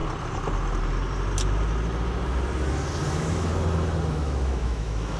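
Vehicle driving along a rain-soaked road, heard from inside the cab: a steady low engine hum with the hiss of tyres on wet asphalt.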